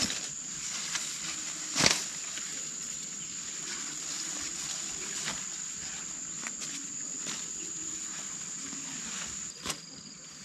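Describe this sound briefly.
Outdoor ambience of insects.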